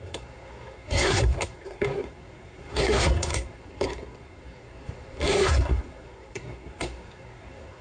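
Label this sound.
file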